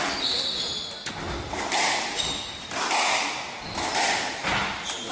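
A squash rally: the ball is struck by rackets and smacks off the court walls roughly once a second, echoing in the hall, with players' shoes squeaking on the court floor between shots.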